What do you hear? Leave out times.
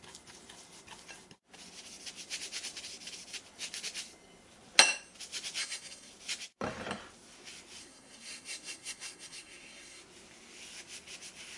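Plastic spoon scooping baking soda and stirring it into a paste with dish soap in a glass bowl: stretches of quick scraping with sharp clicks here and there as the spoon strikes the glass.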